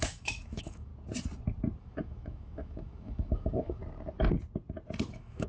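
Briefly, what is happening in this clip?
Small crow's foot pry tool clicking and scraping against staples in the metal slide-out seal track as they are pried out one by one.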